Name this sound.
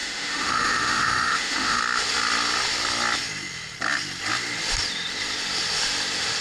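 dirt bike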